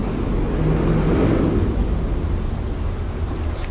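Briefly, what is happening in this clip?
Steady low outdoor background rumble.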